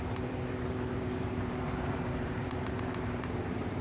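Bombardier CRJ-900 regional jet climbing out just after liftoff, its two rear-mounted GE CF34 turbofans at takeoff thrust: a steady jet roar with a low hum. A few sharp clicks, mostly about three seconds in.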